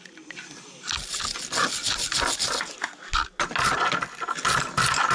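Wire brush scrubbing the bearing seat of an aluminium RC-truck outer drive in short back-and-forth strokes, cleaning the surface where the wheel bearing fits, with one knock about halfway through.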